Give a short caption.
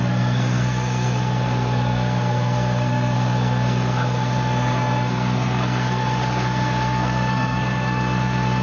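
Farm tractor's diesel engine running steadily while towing a broken tractor through a muddy rice field, heard from the driver's seat, with a steady whine over the engine note.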